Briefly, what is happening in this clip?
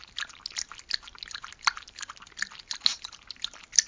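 A maltipoo lapping water from a ceramic bowl.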